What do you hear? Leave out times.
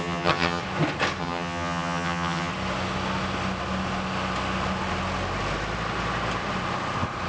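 Tata backhoe loader's diesel engine running under load as the machine drives forward pushing earth with its front bucket, the engine note shifting up and down as it works. Scattered knocks and clanks are heard over it.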